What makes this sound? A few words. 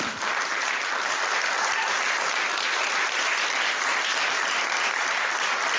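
applause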